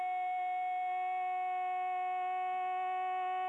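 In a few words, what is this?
commentator's voice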